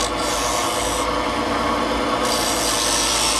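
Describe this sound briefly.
A wood-turning lathe running with a plunge-cut tool cutting into a spinning wooden spinning-wheel bobbin, a scraping hiss over the lathe's steady hum.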